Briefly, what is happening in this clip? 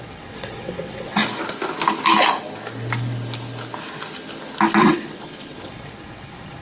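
Wooden parts rubbing and scraping on a plywood board as a model barrier boom and motor assembly are handled.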